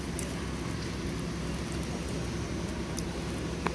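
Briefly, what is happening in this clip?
Steady low engine hum at an even pitch, with a couple of short, faint clicks.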